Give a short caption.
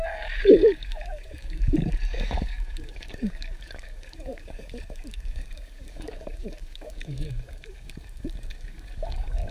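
Muffled underwater sound from an action camera below the surface: water gurgling and sloshing, with scattered sharp knocks.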